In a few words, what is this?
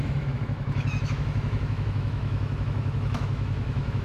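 motorcycle engine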